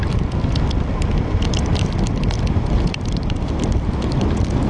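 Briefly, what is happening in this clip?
Steady wind buffeting on the camera microphone from riding at speed in rain, with a dense crackle of raindrops striking the camera.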